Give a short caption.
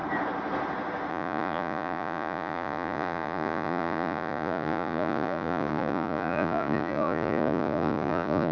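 Diesel engine of a lattice-boom crane running steadily while it hoists a load.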